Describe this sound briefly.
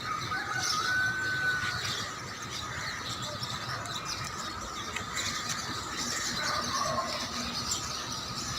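A chorus of many birds chirping and twittering together.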